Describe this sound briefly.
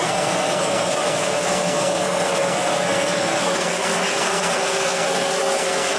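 Forage harvester and tractors with forage wagons running while chopping and hauling maize: a steady engine drone that changes abruptly several times.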